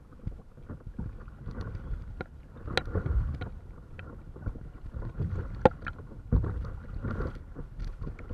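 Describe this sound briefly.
Water slapping and splashing against the bow of a small paddled boat under way, with irregular sharp splashes over a steady wash of moving water.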